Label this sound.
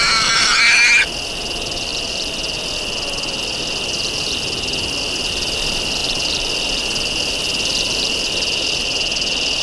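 night chorus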